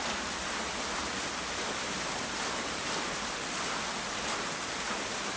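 Water fountain splashing: a steady, even hiss of falling water, mostly high-pitched.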